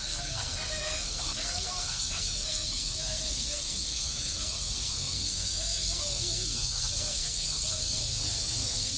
Guānhǎi Boulevard, Bali District, New Taipei City - In large trees
Sound of holiday and People to escape the hot weather, Cicadas, In the shade, Binaural recordings